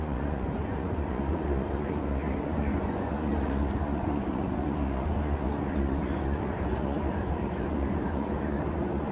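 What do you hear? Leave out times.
Open-air ambience.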